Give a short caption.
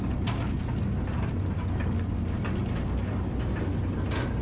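Coal mine trolley train running on its rails: a steady, loud low rumble with irregular clicks and clanks from the wheels and cars, and a few brief high squeals.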